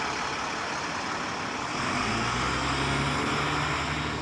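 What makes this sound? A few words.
bus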